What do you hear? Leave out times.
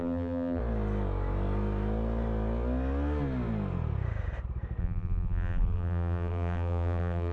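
Bajaj Dominar 250's single-cylinder engine revving unevenly, the revs rising and falling as the motorcycle churns through deep mud.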